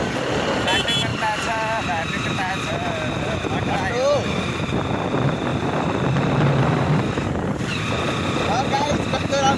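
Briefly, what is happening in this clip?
Motorcycle riding steadily along a road, its engine and wind noise on the microphone running together throughout, with a voice heard briefly at moments.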